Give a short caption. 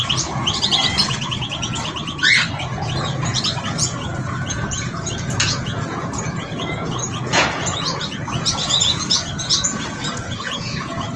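Caged songbirds calling and singing: short high chirps and fast trills repeat on and off.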